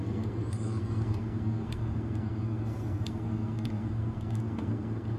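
Small screwdriver turning the screw back into a baitcasting reel's magnetic-brake side plate: a few faint, scattered clicks of metal on metal and plastic over a steady low background hum.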